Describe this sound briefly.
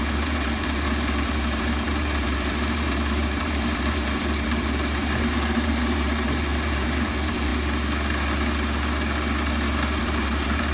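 Warco WM180 lathe running steadily.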